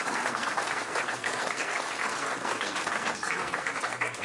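Audience of a few dozen people applauding steadily.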